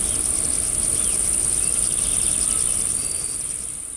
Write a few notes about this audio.
former Soviet airfield, MiG fighter jets, bunkers, shelters, Background Listening Post, DDR, insects, birds